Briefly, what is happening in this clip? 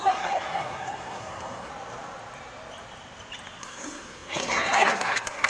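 Table tennis ball clicking off paddles and the table in a doubles rally.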